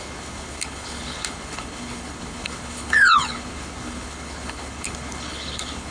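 Four sharp clicks from the knobs and switches of a Pulse Star II Pro metal detector's control box being set. About three seconds in comes the loudest sound, a single short chirp sliding down in pitch.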